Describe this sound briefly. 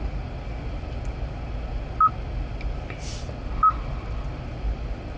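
Hyundai Ioniq 5 infotainment touchscreen giving three short single-pitched confirmation beeps as menu items are tapped.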